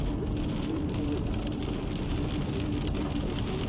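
Rain pattering on a stopped vehicle, over the steady hum of its running engine.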